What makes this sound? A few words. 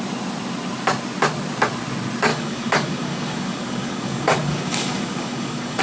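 parrot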